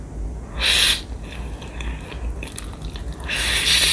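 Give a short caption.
Close-miked eating of instant ramen noodles.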